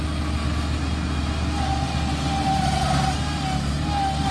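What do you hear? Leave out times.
Bobcat MT55 mini track loader's diesel engine running steadily under load, with a higher whine from the hydraulics that wavers and comes and goes as the loader digs and lifts its bucket.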